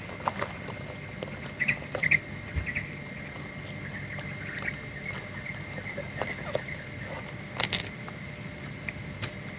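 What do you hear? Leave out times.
Soft crinkling, scraping and small sharp clicks of banana-trunk sheath being folded and cut by hand, in scattered short bursts.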